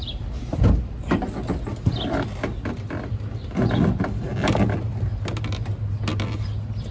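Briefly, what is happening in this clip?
Scattered clicks and knocks of plastic oil jugs and the engine's oil filler cap being handled.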